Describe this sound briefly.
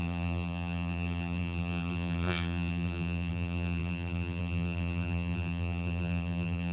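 Steady background noise: a low rumble under a constant high-pitched whine.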